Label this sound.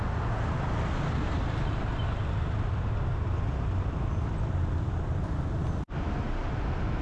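traffic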